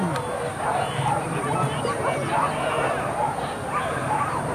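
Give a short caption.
A pack of hunting dogs barking and yelping continuously, several at once, at a distance: the dogs giving tongue while chasing a wild boar.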